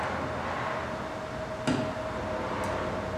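Three sharp metallic clicks, a second or two apart, from the wrench turning a long magnetic socket tool that bolts the collar to a stud hole plug body, over a steady workshop hum with a faint constant tone.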